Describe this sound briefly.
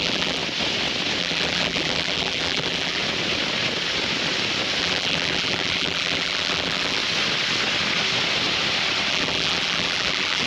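2003 Harley-Davidson V-Rod motorcycle riding at a steady speed: wind rushing over the microphone covers the engine and road noise. The sound stays steady with no sudden changes.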